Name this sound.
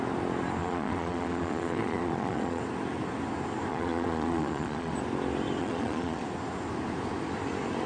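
engine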